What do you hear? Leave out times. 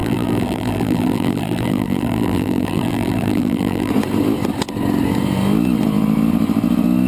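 Yamaha YZ250 two-stroke dirt bike engine being ridden, its pitch rising and falling with the throttle.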